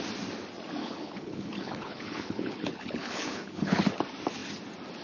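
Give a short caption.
Water splashing and lapping at the side of a small boat while a hooked zander is fought on a spinning rod, with scattered knocks and rubbing of the rod and gear.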